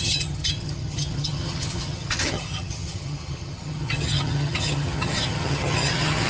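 Kitchen utensils knocking and scraping at irregular intervals: a cleaver on a wooden chopping block and metal against a small steel pan. A low steady hum runs underneath.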